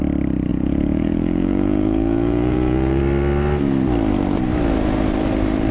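Honda Grom's 125 cc single-cylinder engine pulling away from a stop, its pitch climbing steadily through a gear for about four seconds, then dropping sharply at an upshift and holding steady as the bike cruises.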